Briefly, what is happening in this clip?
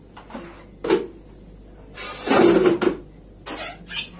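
Kitchenware being handled on a counter and a wall cupboard being opened.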